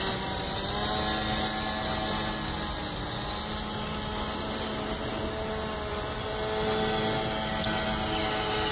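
RC paracopter's motor and propeller droning faintly overhead, a steady hum of several pitched lines that shifts slightly in pitch about half a second in. A brief click near the end.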